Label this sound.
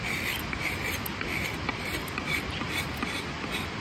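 carving knife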